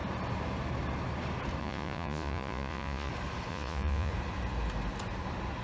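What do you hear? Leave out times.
Truck engines running at idle and low speed, a steady low rumble from a box truck and a UPS package truck.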